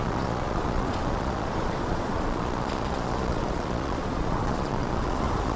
Late evening recording at Birchen Copse, Woodcote. The bleats of sheep from a nearby farm, owls some way off, the creaking of trees and rustling movements of small animals in the bushes close-by, heard over a shifting drone of cars on the nearby A4074, trains on the Reading-Oxford mainline and planes passing high overhead. Recorded using a spaced pair of Sennheiser 8020s at 3m height on an SD788T.